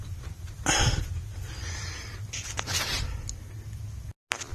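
Scattered scrapes and knocks of a C7 Corvette rear half shaft being pulled out of the transaxle, over a low steady hum, with a louder noise at the very end.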